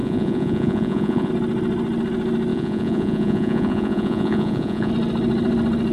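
Small boat's outboard motor running steadily at an even pitch, loud and close by.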